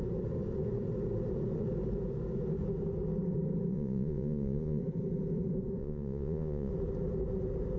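Steady wind rush and low rumble on a GoPro during a fast bicycle descent, with no clear breaks or changes.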